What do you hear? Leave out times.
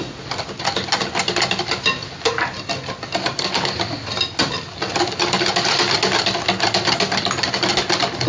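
Wire whisk beating cocoa pancake batter in a glass bowl: a fast rattle of clicks against the glass.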